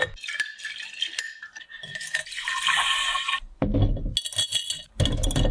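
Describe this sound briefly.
A run of food-preparation sounds: green plums tumbling into a woven bamboo basket, water splashing and pouring as they are handled, and liquid poured into glass jars, with separate hissing pours broken up by short gaps.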